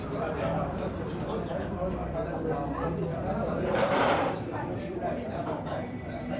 Kallidromiou road, Athen - street cafe ambience
friendly cafe in Kallidromiou road, on a Saturday early afternoon. 2nd visit here, for a greek coffee.
(Sony PCM D50)
Athina, Greece